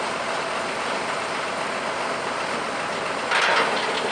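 Tractor engine running steadily while the hydraulic wings of a tine cultivator fold up, with a short loud metallic clatter about three and a half seconds in.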